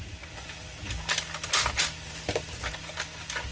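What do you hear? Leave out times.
Sharp, irregularly spaced plastic clicks as foam Nerf Rival rounds are pressed one at a time into the loading port of a Nerf Rival Takedown blaster.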